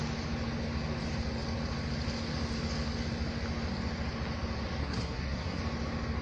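Steady outdoor background noise: a low rumble under a steady hum, with a faint click just after the start.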